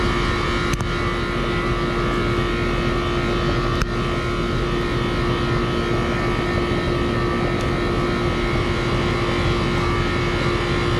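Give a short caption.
A 4-ton R-410A air-conditioning condensing unit running, its compressor and condenser fan giving a steady hum with one constant tone.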